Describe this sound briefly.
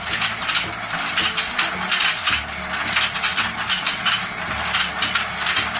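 Battery-powered toy fishing game running: the rotating plastic pond and its gears give a steady, rapid plastic clicking and clatter.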